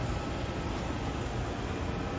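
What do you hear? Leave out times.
Scania R450's 13-litre inline-six diesel idling, a steady low rumble.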